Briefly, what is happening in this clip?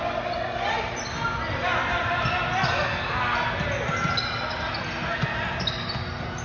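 Indoor youth basketball game: a basketball dribbling and bouncing on a hardwood court, with brief high squeaks of sneakers on the floor, amid echoing voices of players and spectators in a large gym.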